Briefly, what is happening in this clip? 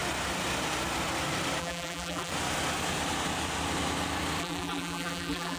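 An engine running steadily, a continuous hum that holds the same speed throughout.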